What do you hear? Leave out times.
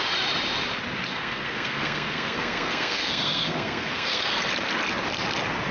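Steady wind rush on the microphone and road noise while riding a Varla Eagle One Pro electric scooter at speed.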